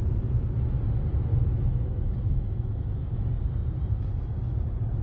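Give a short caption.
Steady low road and engine rumble inside a moving car's cabin.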